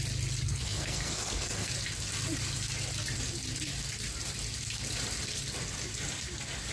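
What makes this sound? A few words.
water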